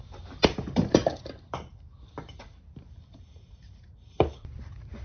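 An axe splitting firewood on a chopping block: a sharp chop about half a second in, followed by a quick run of wooden clattering knocks. Near the end comes another single sharp wooden knock.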